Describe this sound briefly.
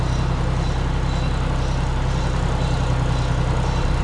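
A farm tractor's diesel engine running steadily with a low drone.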